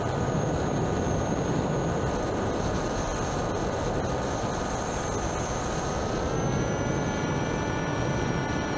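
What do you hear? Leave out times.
Motor and propeller of an FPV model aircraft heard through its onboard camera: a steady whine over a rush of air.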